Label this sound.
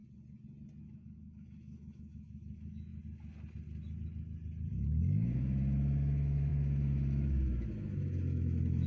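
truck engine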